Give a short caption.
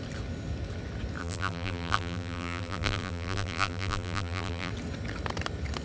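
Baby raccoon eating dry kibble from a metal pan: a steady run of small, irregular crunches and clicks as it chews.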